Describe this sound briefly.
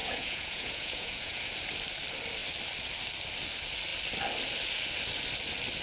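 Battered chicken pieces deep-frying in a pot of hot oil.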